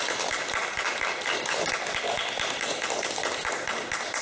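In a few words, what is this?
applause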